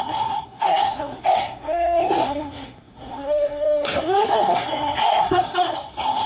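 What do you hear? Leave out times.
A baby laughing, with high-pitched giggles and squeals coming in repeated bursts and short pauses between them.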